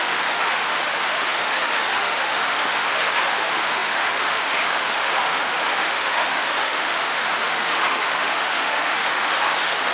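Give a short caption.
Steady rain falling, an even hiss, with scattered sharper drop strikes standing out now and then.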